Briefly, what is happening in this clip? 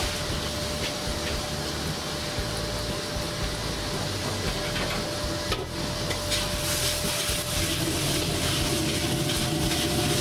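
A wok burner runs steadily under a metal spatula knocking and scraping against the wok as flat rice noodles are stir-fried, with sizzling from the pan.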